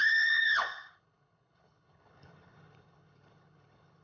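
A single loud, high squeal, held at one pitch for under a second and then dropping sharply away.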